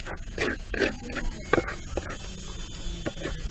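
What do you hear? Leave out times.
Metal spatula scraping and stirring a thick chutney paste on a small iron tawa, in short irregular strokes.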